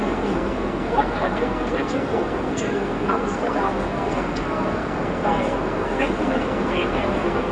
While during the lockdown no trains left for Amsterdam Centraal without any anouncement, on this day a train is leaving. A man is asking for a Euro, he has as he says only 72 Euro but needs 73, he then asks other people.